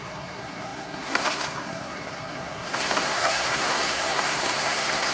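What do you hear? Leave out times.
Farm machine's engine running steadily with a mechanical clatter.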